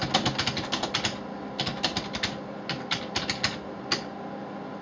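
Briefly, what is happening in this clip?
Typing on a computer keyboard: runs of quick key clicks broken by short pauses.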